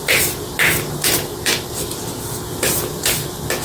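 A tarot deck being shuffled by hand: seven short sharp snaps of cards striking together, irregularly spaced, with a pause of about a second midway.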